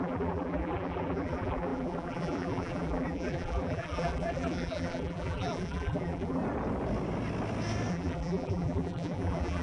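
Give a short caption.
Off-road buggy engine running under load as the buggy crawls over a dirt mound into a muddy rut.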